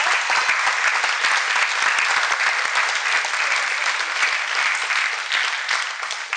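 Audience applauding loudly, a dense run of clapping that dies away near the end.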